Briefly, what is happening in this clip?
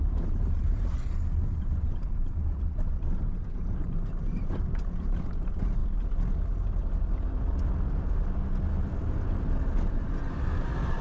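Inside a Mercedes-Benz Sprinter van on the move: the engine and tyres make a steady low drone.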